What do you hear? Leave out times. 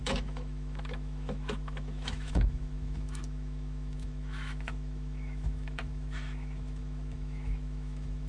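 Barn owls moving about inside a wooden nest box: sharp knocks and thumps on the wood, three loud ones and several lighter clicks, over a steady low electrical hum.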